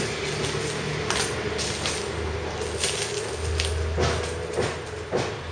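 Thin plastic shrink-wrap being torn and peeled off a cardboard phone box by hand: a series of crinkles and short rips, with the box rubbing against the fingers.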